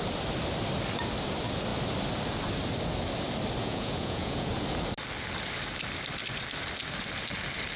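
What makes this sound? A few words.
sizzling meat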